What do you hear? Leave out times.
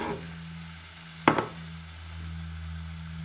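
Broth sizzling in a hot frying pan of minced beef and fried onion, a steady hiss as the liquid is poured in and soaks into the meat.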